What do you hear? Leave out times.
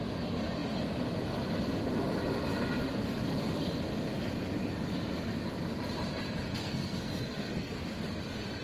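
Freight cars of a long train rolling past at close range: a steady rumble of steel wheels on the rails, with clacking as the wheels cross rail joints.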